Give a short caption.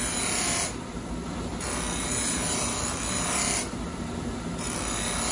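A powered buffing wheel polishing the steel of an Edo-style usuba kitchen knife: a steady rubbing hiss.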